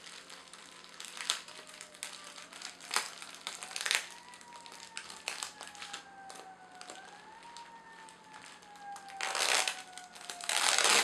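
Plastic bubble wrap crinkling and crackling as it is handled and unwrapped by hand from a telescope tube. It comes in several short bursts, with the loudest and longest crinkling near the end.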